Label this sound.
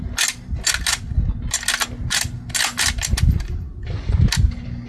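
shotgun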